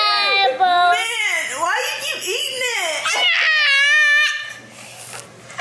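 A toddler's high-pitched, wordless voice: long wavering cries and squeals that bend up and down in pitch, falling quiet about a second before the end.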